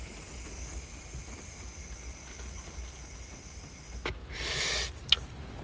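A long drag on a vape pen: a faint, steady high hiss as air is drawn through it, then a short breathy exhale about four seconds in, with a small click just before it and another just after.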